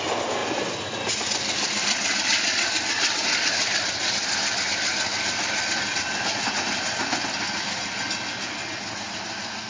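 Amtrak passenger train rolling past and moving away: steel wheels clicking steadily over the rails under a loud rolling rumble, fading as the train recedes.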